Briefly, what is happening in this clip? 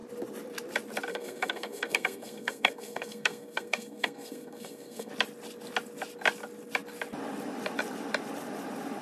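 Kitchen work sounds: quick runs of clicking and clattering from utensils and dishes.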